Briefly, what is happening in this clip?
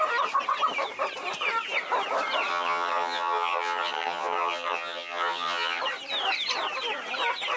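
A flock of chicks peeping constantly as they feed, many short high chirps overlapping.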